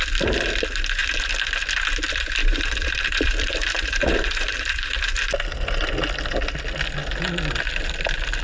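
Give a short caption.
Water gurgling and sloshing around a diver's action camera, a muffled low rumble scattered with sharp clicks and knocks.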